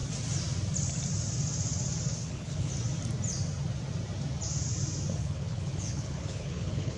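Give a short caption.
A steady low rumble with high insect buzzes on top.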